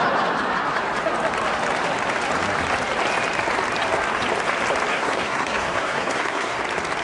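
Theatre audience applauding steadily after a punchline, the clapping fading away near the end.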